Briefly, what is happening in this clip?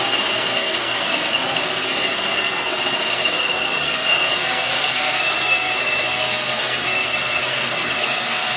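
Hand-held power drill boring down into a turned wooden chair part, its motor whine steady and slowly sinking in pitch.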